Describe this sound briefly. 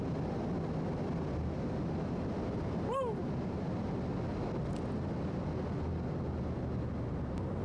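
2015 Subaru WRX's turbocharged 2.0-litre flat-four engine and road noise heard from inside the cabin.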